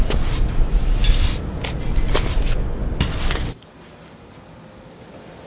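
A broom sweeping broken glass shards and sand across a hard floor: scratchy sweeping with many sharp glassy clinks, stopping abruptly about three and a half seconds in.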